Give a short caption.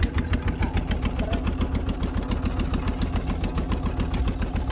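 Small motorboat's engine running steadily, a quick even chugging of firing strokes with a constant low hum.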